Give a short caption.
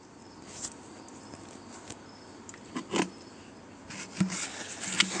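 A stray dog eating from a metal food tray on paving stones.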